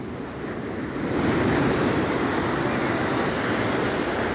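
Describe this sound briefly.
Sea waves washing up a sandy beach, foamy surf rushing over the sand.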